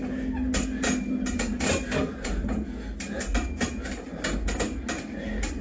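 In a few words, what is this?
ticking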